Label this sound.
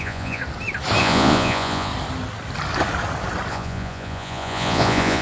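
waves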